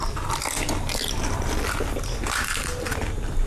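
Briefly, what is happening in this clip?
Crisp fuchka (panipuri) shells cracking and crunching as they are broken open and eaten, with chewing in between; several short, irregular crunches.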